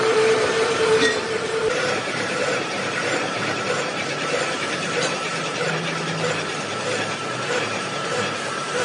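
Large manual lathe turning a big spoked metal gear blank, a single-point tool bit cutting the face of its hub: a steady rasping scrape over the machine's running hum. About two seconds in, a steady tone stops with a click, and near the end the sound shifts to a different, lower steady machine hum.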